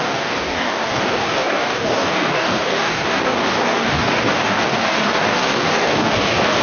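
Steady rush of a fast-flowing river, with light splashing from kayak paddles.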